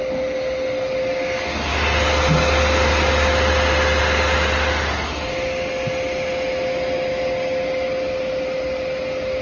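Home-built PC's cooling fan running flat out with a steady whine while a 100% CPU stress test holds the Core 2 Quad at full load. About one and a half seconds in, a louder rushing noise with a deep hum swells up, then stops about five seconds in.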